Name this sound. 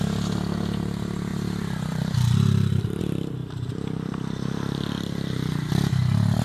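pit bike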